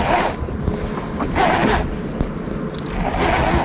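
Baitcasting reel being cranked to retrieve a lure, a zipping whir in three short spells, with one light click about halfway through.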